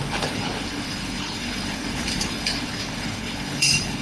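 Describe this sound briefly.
Metal spatula scraping and clinking on a tawa as a cooked aloo paratha is lifted onto a plate. There are a few short sharp clinks.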